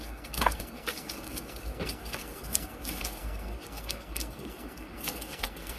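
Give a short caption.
Origami paper being handled and pressed into shape, making light rustling and crinkling with scattered small crackles.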